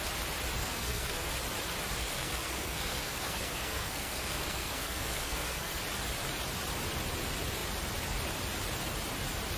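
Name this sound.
rain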